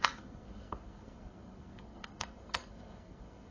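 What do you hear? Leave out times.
Scattered small clicks and taps of a Torx screwdriver working the fan screws inside a 2012 MacBook Pro's opened aluminium case.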